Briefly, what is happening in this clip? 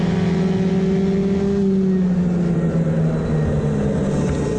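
Two-stroke racing moped engine with a variator running hard around the track, its note falling on each corner entry and climbing again on the exit, several times over.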